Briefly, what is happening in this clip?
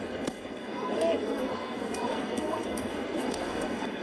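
Ballpark crowd murmur with two sharp pops.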